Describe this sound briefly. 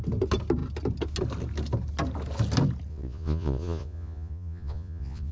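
A hooked redfish splashing and thrashing at the surface beside a small skiff.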